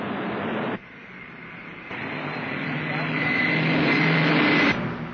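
Piston aircraft engines droning, with a sudden drop in level about a second in. The sound then swells for about three seconds, with a steady low hum and a high whine, and cuts off abruptly near the end.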